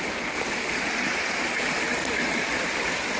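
Steady rushing of water from a small waterfall spilling into a pond, with a few faint clicks.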